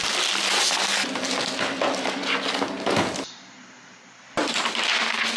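Crinkling and rustling of plastic wrap being pulled off a cardboard flat-pack furniture box. After a brief quiet gap about three and a half seconds in, large paper instruction sheets rustle as they are unfolded and handled.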